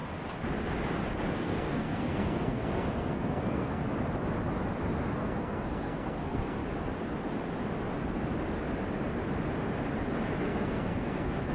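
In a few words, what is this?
wind and surf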